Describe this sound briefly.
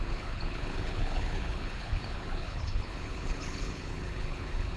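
Go-kart engine heard from on board, its pitch rising and falling again and again as the kart speeds up along the straights and slows for corners, over heavy wind rumble on the microphone.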